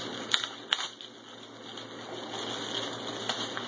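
Paper and clear plastic wrap rustling and crinkling as sheets are handled and lifted, with a couple of sharp crisp clicks about half a second and a second in.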